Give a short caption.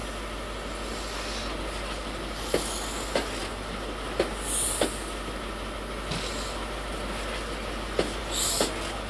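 High Speed Train's Mk3 coaches rolling slowly past, their wheels clicking over rail joints, often in pairs, with brief high wheel squeals.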